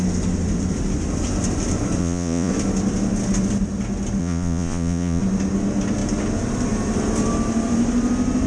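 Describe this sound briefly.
BMW E30's naturally aspirated M30 straight-six under racing load, heard inside the stripped cabin. The engine note climbs hard.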